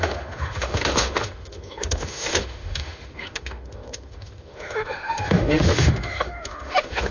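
Chickens clucking and calling, with the longest call, a rising and falling one, about five seconds in. Sharp knocks and rattles come in the first few seconds as the wooden cage slats are handled.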